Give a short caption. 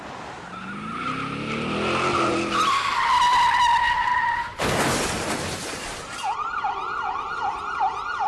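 Car crash sequence: a car engine revving up in pitch, tyres screeching.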